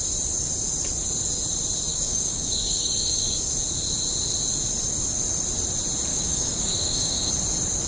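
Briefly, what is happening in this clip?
Insect chorus: a steady, unbroken high trill.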